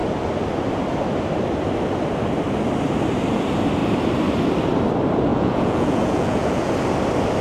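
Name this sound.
river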